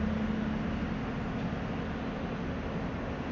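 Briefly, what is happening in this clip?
Steady background drone: a constant low hum under an even hiss, with no break in it.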